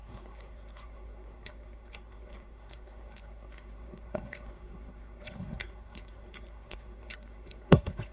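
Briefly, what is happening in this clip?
Close-miked chewing and biting of rice and chicken curry eaten by hand, with many small wet clicks as fingers work the rice on a steel plate. A few sharper knocks stand out.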